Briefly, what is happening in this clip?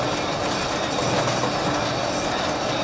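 A city bus in motion, heard from inside: a steady rumble of engine and road noise with light rattling.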